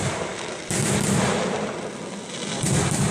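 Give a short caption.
Fireworks display.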